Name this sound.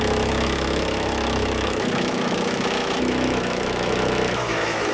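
truck fender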